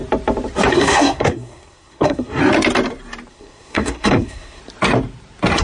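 A loose train display panel being handled and shifted, giving a series of knocks, clunks and rattles in several bursts.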